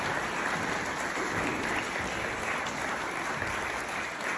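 Audience applauding steadily in a large hall, a dense patter of many hands clapping.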